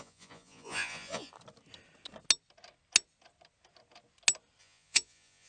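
Sharp metallic clinks of metal striking metal, about five of them at uneven spacing starting about two and a half seconds in, each short with a bright ring.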